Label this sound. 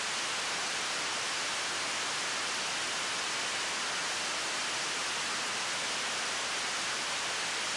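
rocket engine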